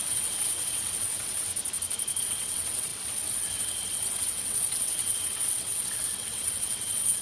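Grasshoppers stridulating at dusk: a continuous, rapidly pulsing high-pitched buzz that breaks off briefly a little over three seconds in. A fainter, lower chirp repeats about every second and a half.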